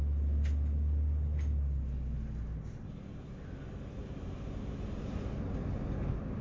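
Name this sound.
diesel train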